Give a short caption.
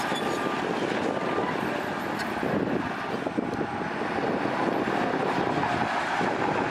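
Shantui DH17 crawler bulldozer running under load, its diesel engine droning and steel tracks clanking steadily, with a wheel loader's engine running behind it. A brief squeal rises out of the noise late on.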